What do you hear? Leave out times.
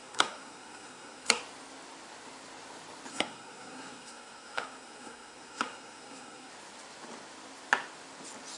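Mini plastic speed-stacking cups clacking against each other and tapping down on a wooden tabletop as they are stacked up and collapsed back down.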